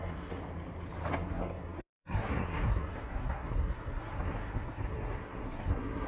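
Wind buffeting the microphone over water washing against the rocky shore. The sound cuts out completely for a moment about two seconds in.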